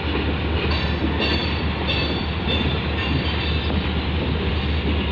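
Freight train of tank cars rolling past: a steady rumble of wheels on rail, with brief high squeals from the wheels several times in the first half.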